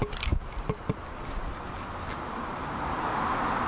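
Handling noise from a handheld camera being swung about: a few sharp knocks and clicks in the first second or so over a low rumble, then a steady hiss.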